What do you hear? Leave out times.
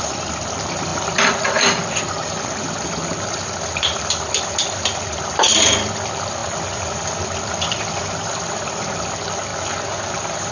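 Tomato sauce simmering in a steel pot, a steady bubbling hiss. A few sharp clicks and knocks break in.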